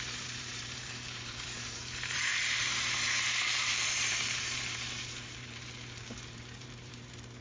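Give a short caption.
Beaten eggs sizzling gently in a nonstick frying pan over low heat as they set into an omelet.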